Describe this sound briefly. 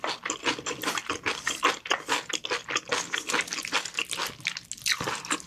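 Wooden spoon stirring and mixing rice bibimbap with radish salad, kimchi and tuna in a stainless steel bowl: a steady, dense run of quick scrapes and clicks against the metal bowl.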